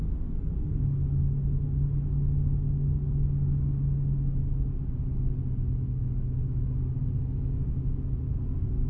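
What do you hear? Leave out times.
Car driving at a steady speed: a constant low engine and road-noise drone, as heard from inside the car.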